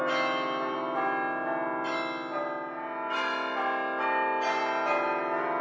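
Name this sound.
church bell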